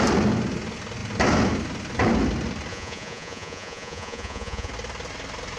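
Isuzu Elf dump truck's diesel engine running while its tipping body lowers, with three loud bangs in the first three seconds, then a steady engine sound.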